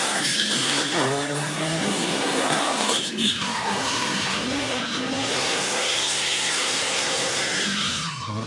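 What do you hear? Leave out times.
Ford F100 pickup doing donuts: its engine revs up and down over and over while the rear tyres spin and squeal against the pavement.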